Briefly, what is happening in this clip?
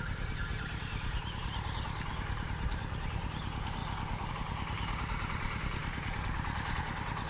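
A small engine running steadily, a low even drone.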